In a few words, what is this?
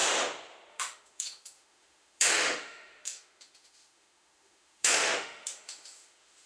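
pistol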